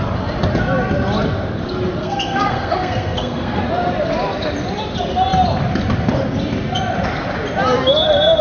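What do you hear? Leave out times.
A basketball being dribbled on the gym floor during live play, bouncing repeatedly, mixed with players' and spectators' shouts in a large indoor gym.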